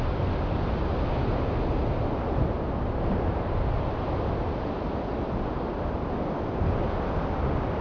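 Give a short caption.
Ocean surf breaking and washing up a sandy beach, with wind buffeting the microphone.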